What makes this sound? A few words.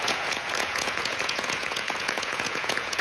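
audience applause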